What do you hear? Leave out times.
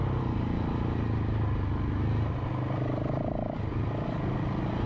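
Off-road motorcycle engine idling steadily.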